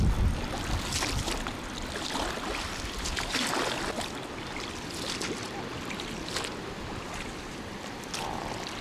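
A small boat being rowed through choppy water in a strong wind: irregular oar splashes about every second or so over steady water lapping and wind noise, with a low wind rumble on the microphone near the start.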